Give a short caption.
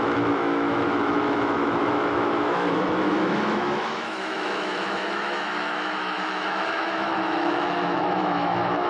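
Two Top Alcohol Funny Cars' alcohol-burning V8 engines running loud and steady at the starting line.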